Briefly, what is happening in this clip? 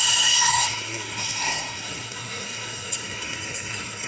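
Metal squealing and creaking from a steel solar-panel frame on a wheeled trailer as it is moved.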